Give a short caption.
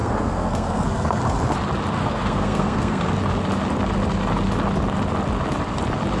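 Tyres crunching and crackling over loose gravel as the 2009 Subaru Forester drives along a dirt road, a steady gritty road noise with the engine only faintly underneath. Heard close to the wheel.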